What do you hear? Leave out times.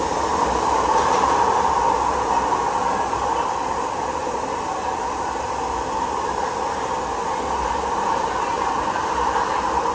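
Cabin ride noise of a Siemens LRV4 light-rail car running in a subway tunnel: a steady rumble with wheel-on-rail noise.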